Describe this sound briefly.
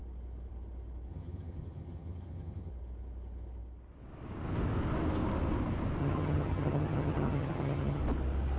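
MAN LE280B 4x4 truck's diesel engine running as it drives, with road noise.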